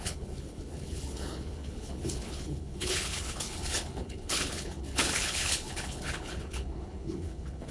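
Rustling and scratchy handling of a gauze bandage as it is wrapped around a hand, with three or four louder rustles in the middle.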